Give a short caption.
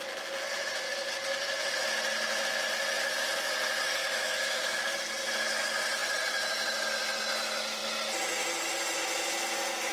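Bandsaw running steadily, its blade cutting a curve through thick pine boards: a held machine hum under the hiss of the cut.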